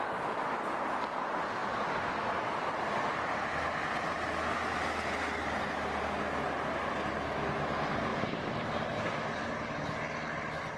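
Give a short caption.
Straight-piped Scania 143 and 144 trucks with V8 engines driving past one after another, the open exhausts loud throughout.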